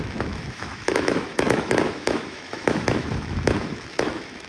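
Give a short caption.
Professional fireworks display.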